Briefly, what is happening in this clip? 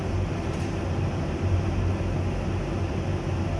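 Steady low drone of a running engine, even throughout with no clear changes.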